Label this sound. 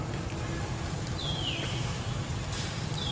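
animal call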